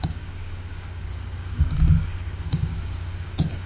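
Computer mouse clicking a few times, spaced irregularly, over a steady low hum.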